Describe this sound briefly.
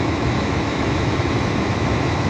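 M62 diesel locomotive, with its two-stroke V12 engine, approaching a train of tank wagons from a distance.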